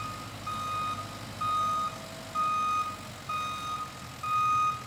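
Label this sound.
reversing alarm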